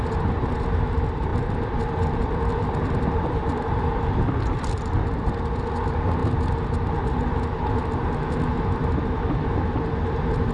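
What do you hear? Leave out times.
Riding noise from a Rawbike electric bike on the move: wind on the microphone and tyre rumble, with a steady hum.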